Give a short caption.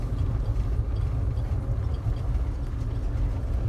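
A vehicle's engine and running gear making a steady low rumble while driving slowly, heard from inside the cab.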